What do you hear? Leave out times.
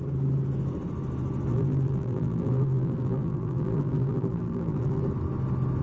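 Helicopter in flight heard from inside the cabin: a loud, steady drone of engine and rotor with a strong low hum, dipping briefly a few times.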